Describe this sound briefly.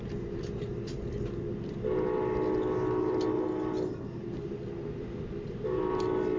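Train horn sounding the grade-crossing signal: two long blasts, a short one and a final long one. Under it, the steady rumble of the train rolling on the rails, heard from aboard.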